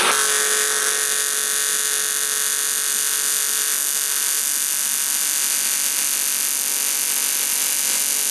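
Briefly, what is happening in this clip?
AC TIG welding arc on aluminium, with the frequency set at 100 Hz, buzzing steadily.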